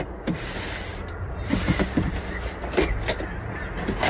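A cardboard shipping box being opened by hand: scraping, rustling noise of the cardboard in the first two seconds, then two sharp knocks against the box about three and four seconds in.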